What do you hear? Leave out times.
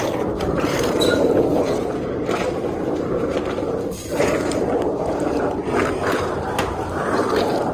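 Self-serve car wash foam brush scrubbing over a soapy car body, a steady swishing scrape.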